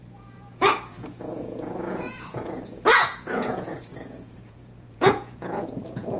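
Pomeranian barking sharply three times, about two seconds apart, with growling between the barks, as in play.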